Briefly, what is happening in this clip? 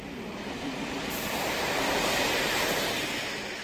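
A train passing.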